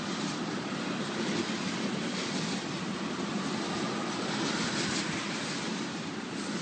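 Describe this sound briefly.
Railroad tank cars of a unit train rolling steadily past close by: a continuous rumble of steel wheels on rail with clickety-clack over the rail joints.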